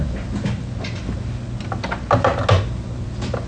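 A few short knocks and clicks, the loudest pair about two seconds in.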